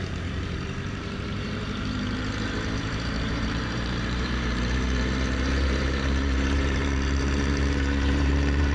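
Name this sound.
motorcycle engine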